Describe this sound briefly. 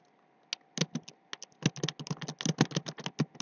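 Typing on a computer keyboard.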